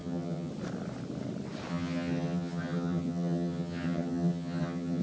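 Bengal kitten purring softly and steadily while being stroked.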